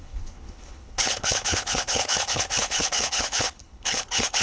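Airsoft M14 electric rifle (AEG) firing two full-auto bursts, a rapid even string of shots about eight a second: the first starts a little over a second in and lasts about two and a half seconds, the second starts near the end.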